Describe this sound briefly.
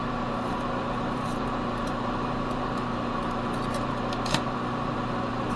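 Microwave oven running with a steady electrical hum, while the small rear-projection-TV CRT inside it arcs with sharp snaps and crackles.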